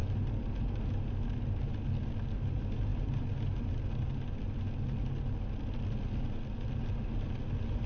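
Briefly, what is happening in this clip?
A car driving, with a steady low rumble of engine and road noise that holds even throughout.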